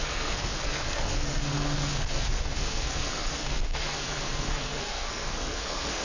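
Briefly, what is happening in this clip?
Wind rushing over the microphone.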